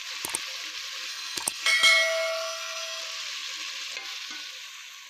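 Potato-spinach bhujia sizzling steadily in hot oil in a pot, the oil separated from the masala as the dish finishes frying. Two faint clicks come in the first second and a half, and about two seconds in a clear metallic ding rings out and dies away over a second or so. The sizzle slowly fades toward the end.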